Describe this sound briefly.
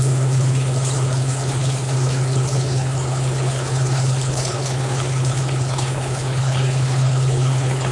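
Breadcrumb-coated chicken pieces deep-frying in hot oil: a steady sizzle with fine crackling pops, over a steady low hum.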